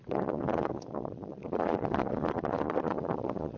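Wind buffeting the camera microphone: a loud, uneven rushing.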